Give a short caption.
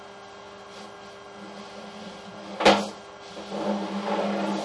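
Steady electrical hum from sewer inspection camera equipment.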